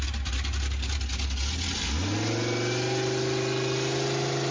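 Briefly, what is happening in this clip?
Ilmor MV-10 Viper V10 marine engine running on a dyno.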